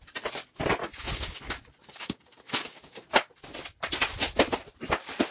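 Plastic packaging sheet rustling and crinkling as flat-pack cabinet parts are unpacked, with footsteps and light knocks as the parts are handled.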